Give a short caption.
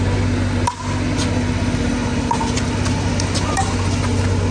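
Pickleball paddles striking the plastic ball during a rally.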